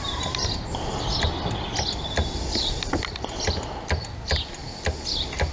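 Scattered light clicks and knocks from hands working a motorcycle's front brake caliper, over a bird chirping in short repeated phrases about once a second.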